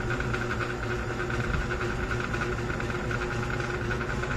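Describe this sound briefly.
Steady room hum and hiss, with a few soft low thumps scattered through it.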